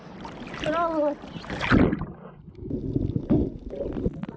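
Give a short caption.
Sea water splashing and slapping at the waterline as scuba divers go in off an inflatable dinghy.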